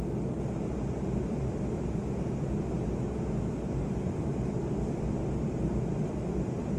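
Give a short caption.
Airliner cabin noise during the climb: steady engine and airflow rumble heard inside the passenger cabin, deep and unchanging in level.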